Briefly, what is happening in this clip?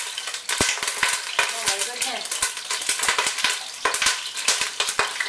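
Hot oil splattering in a Moulinex electric deep fryer as boiled pork fries: rapid, loud popping and crackling over a sizzling hiss.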